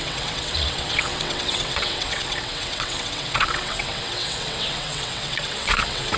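Steady low hum and hiss of room noise, with a few short knocks and scuffs from kendo practitioners stepping on a tiled floor with wooden swords. The loudest knock comes about five and a half seconds in.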